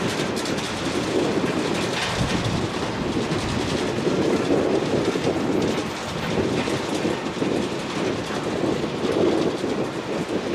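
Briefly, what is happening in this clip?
Freight train of covered hopper cars rolling past, steel wheels clattering over the rail joints in a running clickety-clack.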